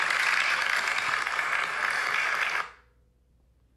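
Audience applause after the end of a talk, cut off sharply a little under three seconds in.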